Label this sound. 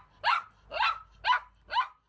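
dog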